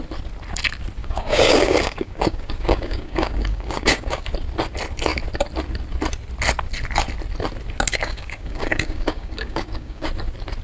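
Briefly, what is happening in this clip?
Close-miked eating of beef meatball soup with rice vermicelli: constant wet chewing and mouth clicks.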